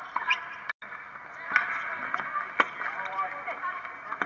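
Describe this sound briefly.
Tennis ball struck by rackets and bouncing on a hard court during a doubles rally.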